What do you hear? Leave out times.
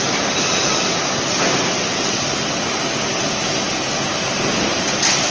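Particle board production line machinery running with a steady industrial drone, broken by several brief hissing surges.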